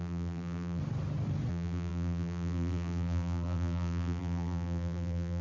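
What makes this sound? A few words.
engine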